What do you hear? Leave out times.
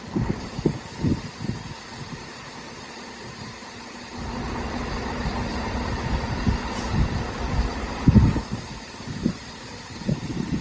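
ScotRail Class 170 Turbostar diesel multiple unit standing at the platform with its underfloor diesel engines running, a low rumble that swells and fades several times.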